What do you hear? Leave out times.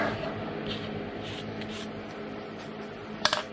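Milling machine spindle running.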